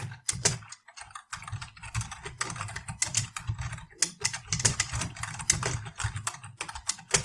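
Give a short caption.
Typing on a computer keyboard.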